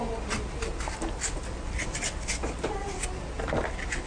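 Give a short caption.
Kitchen knife cutting a piece of vegetable held in the hand: irregular small clicks and scrapes of the blade.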